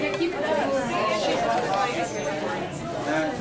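Background chatter: several people talking at once in a large room.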